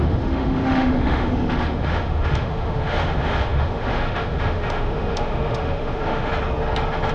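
A Cessna 208EX Grand Caravan's PT6A turboprop engine runs while the aircraft rolls along the airstrip after touchdown, heard inside the cockpit. Under it is a steady rumble from the wheels on the runway, with many short rattling clicks. A steady tone comes in about halfway through.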